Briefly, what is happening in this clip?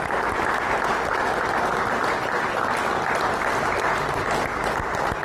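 Audience applauding: dense clapping from many hands.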